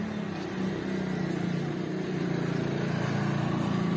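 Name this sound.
engine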